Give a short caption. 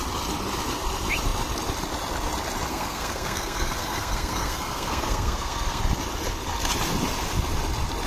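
Water from a tubewell's outlet pipe gushing steadily into a concrete tank and churning its surface.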